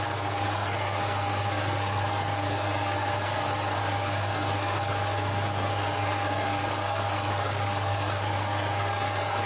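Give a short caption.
Harrison L5 metal-turning lathe running steadily under power while turning bar stock down to diameter: a constant low hum with a steady whine above it.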